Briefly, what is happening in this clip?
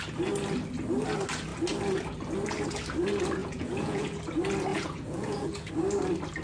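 Brastemp BWK14 14 kg top-load washing machine agitating a load of jeans in water.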